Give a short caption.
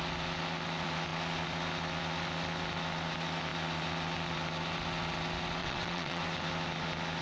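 Paramotor engine and propeller running at a steady cruise setting in flight, a constant drone with no change in pitch, mixed with rushing air.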